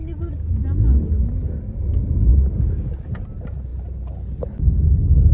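Low, steady rumble of a car's engine and road noise heard inside the cabin, with a few faint clicks. About a second before the end, a louder low rumble sets in.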